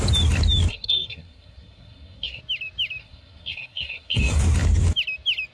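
Two short, loud rustling scrapes, under a second each, one near the start and one about four and a half seconds in, as small wooden crates are lifted off a plastic toy truck bed. Small birds chirp over and over in the background.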